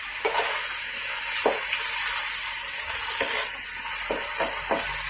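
Scallions, garlic and chilli sizzling in a nonstick wok as a wooden spatula stirs them, with several short scrapes and taps of the spatula against the pan.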